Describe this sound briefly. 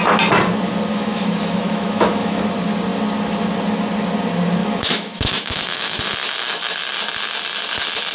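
Eastwood MIG 175 welder laying a bead on a square-tube steel frame.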